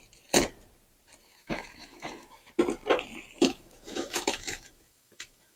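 Hands handling a pet stroller's fabric basket, pressing and adjusting the fabric and its straps: a series of short, faint rustles and clicks at irregular intervals.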